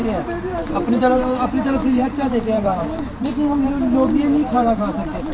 Thalgau, Austria - Walking with refugees II
A group of refugees during a walk from their camp to a church community for an afternoon coffee. This is a regular activity initiated by local volunteers when the first refugees arrived to Thalgau in summer 2015. At the beginning it was mainly Syrians, most of whom meanwhile got asylum and moved to other places, mainly Vienna. The ones remaining are mostly men from Afghanistan and Iraq, who recently got joined by a group from Northern Africa. According to Austria’s current asylum policy they barely have a chance to receive asylum, nevertheless the decision procedure including several interviews often takes more than a year. If they are lucky, though, they might receive subsidiary protection. Despite their everyday being dertermined by uncertainty concerning their future, they try to keep hope alive also for their families often waiting far away to join them some day.
During the last year, the image of refugees walking at the roadside became sort of a commonplace in Austria.